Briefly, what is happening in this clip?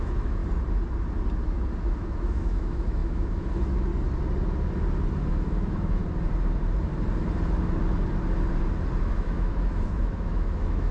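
Car driving along a road, heard from inside the cabin: steady low engine and tyre rumble with a faint steady high tone.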